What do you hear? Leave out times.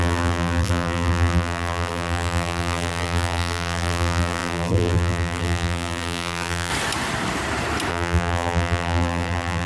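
Road traffic driving along a busy avenue as a steady rumble.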